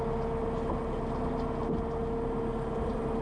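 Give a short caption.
Fishing boat's engine running steadily, with a constant low whine and rumble.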